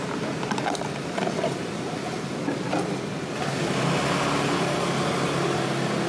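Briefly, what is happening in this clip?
Handling noise as an aluminium watch case is slid out of a cardboard box.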